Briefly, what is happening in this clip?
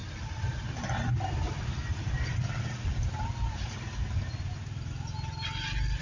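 Small motorcycle and scooter engines idling and pulling away, a steady low rumble with a few short, sharper bursts.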